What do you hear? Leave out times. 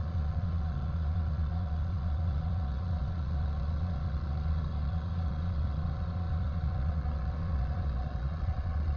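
Japanese railway level-crossing warning bell ringing on and on over a low, steady engine rumble.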